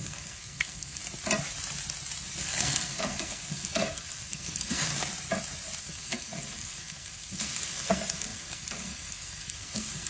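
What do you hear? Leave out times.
Strip steaks sizzling on a charcoal grill grate.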